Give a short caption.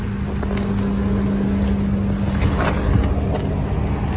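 Steady low rumble with a constant hum of an idling vehicle, with a few faint knocks of handling in between.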